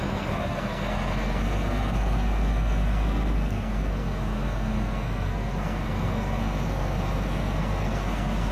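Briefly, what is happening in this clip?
Kenworth T800 dump truck's Caterpillar C13 inline-six diesel running steadily.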